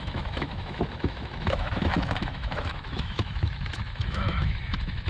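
Irregular knocks and thumps on a fishing boat's deck as a just-landed crappie flops on the floor and is grabbed, over a steady low rumble.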